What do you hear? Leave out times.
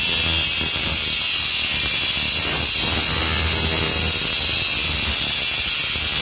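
DeWalt angle grinder with a cutoff wheel cutting through a rusty steel rod, throwing sparks.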